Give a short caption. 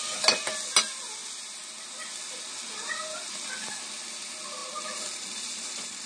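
Drumstick pods, small onions and garlic sizzling as they fry in a pot while ground tomato is stirred in with a slotted steel spatula.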